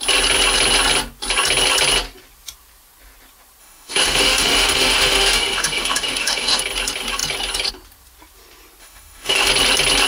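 Post-bed sewing machine with top and bottom roller feed stitching leather, running in four spells with brief stops between; the longest run lasts about four seconds.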